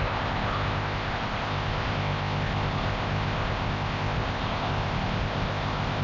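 Surf on a sandy beach: a steady rush of waves breaking and washing in, with a low, fluttering rumble underneath.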